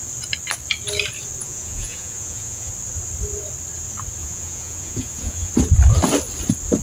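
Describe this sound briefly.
Scattered faint clicks and knocks of a Killer Instinct Boss 405 crossbow being handled and set up.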